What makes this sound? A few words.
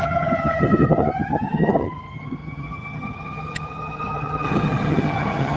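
siren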